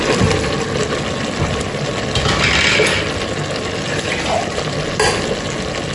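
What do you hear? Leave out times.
Vegetables frying with a steady sizzle in a pressure cooker while green masala paste is scraped with a spoon from a steel mixer jar onto them.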